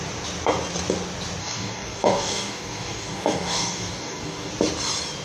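A cleaver chopping soft, peeled roasted eggplant on a wooden chopping board: five separate knocks of the blade hitting the board, unevenly spaced, the third the loudest.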